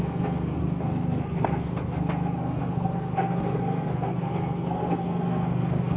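PE plastic-film agglomerator running: a steady low machine hum from its motor and rotor, with a thin steady whine above it and a few light ticks.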